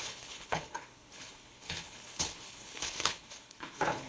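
Clear plastic wrapping around a crab pot crinkling and rustling as it is handled, in short irregular bursts, about seven in four seconds.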